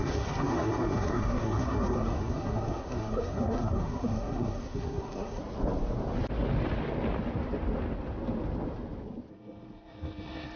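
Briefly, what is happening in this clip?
Thunder: heavy rolling rumbles.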